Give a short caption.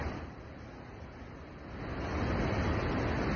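Water rushing through a concrete dam spillway bay beneath stop logs being pulled.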